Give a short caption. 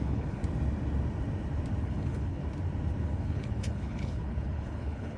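Car driving, heard from inside the cabin: a steady low rumble of engine and road noise, with a few light clicks.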